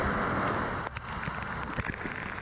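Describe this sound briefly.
Waterfall water pouring onto and around the camera, a loud steady rush.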